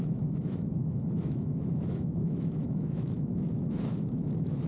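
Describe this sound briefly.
Yamaha jet ski engine running steadily at speed with a constant low drone, under heavy wind buffeting on the microphone.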